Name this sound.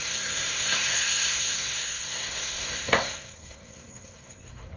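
frying chicken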